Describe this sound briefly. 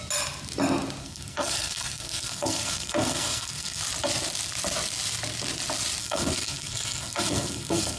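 Wooden spatula stirring and turning cooked rice in a hot granite-coated frying pan: irregular scrapes and light knocks against the pan.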